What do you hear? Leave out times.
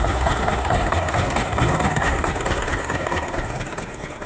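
Single-cylinder stationary diesel engine with twin flywheels running steadily while driving an irrigation water pump.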